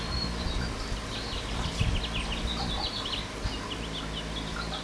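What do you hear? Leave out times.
Allen's hummingbird's wings humming steadily as it hovers at a feeder, with many quick, high chirps scattered throughout.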